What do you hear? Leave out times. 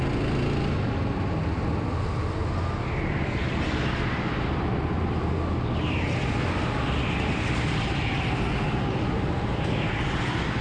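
Onboard sound of a Rimo kart's Honda GX270 single-cylinder engine running hard, its note rising and falling again and again with acceleration and lifting through the corners.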